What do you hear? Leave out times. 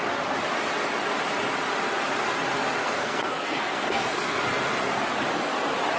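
Gas torch flame hissing steadily as it heats a steel gear-shift lever clamped in a vise so the rod can be bent. Three short sharp metal clicks are spaced through it.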